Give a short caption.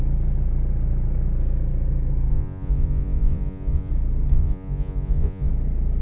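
Renault Duster engine running at idle, heard from inside the cabin as a steady low rumble, while the car creeps slowly in reverse on the clutch alone with no accelerator.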